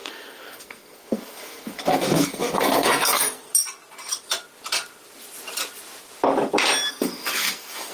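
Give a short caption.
Irregular metallic clunks and knocks from handling a vintage lathe's cast-iron cone pulley and V-belt drive, with a few louder clusters of clatter, over a faint steady hum.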